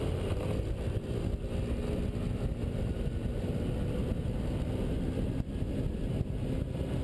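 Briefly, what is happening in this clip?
Honda Elite 80 scooter's single-cylinder four-stroke engine running under way, its pitch drifting up and down with speed, under heavy wind rush on a camera mounted on the front of the scooter.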